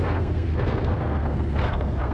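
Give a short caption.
Suzuki Hayabusa's inline-four engine heard from the rider's seat while riding.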